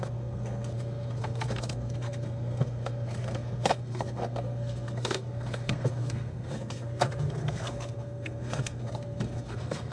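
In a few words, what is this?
laptop parts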